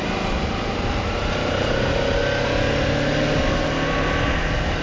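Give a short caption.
Kawasaki Ninja 250's parallel-twin engine heard on the move, its pitch falling and rising with throttle and gear changes, under heavy wind rush on the microphone.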